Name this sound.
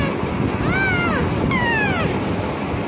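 kitten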